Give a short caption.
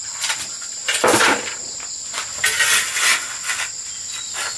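Insects drone steadily in a high, even chorus.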